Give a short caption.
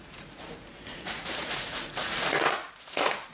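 Plastic bubble wrap crinkling and crackling as it is pulled open by hand, in irregular bursts.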